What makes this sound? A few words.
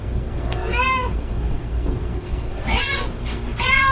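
cat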